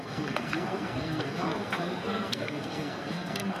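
People talking outdoors close to the microphone, their voices overlapping in lively conversation.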